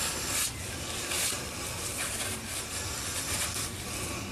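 A cloth rag rustling and rubbing as lapping compound is wiped off an engine valve and the cylinder head, with a few light clicks and taps.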